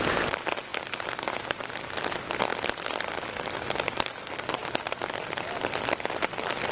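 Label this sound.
rain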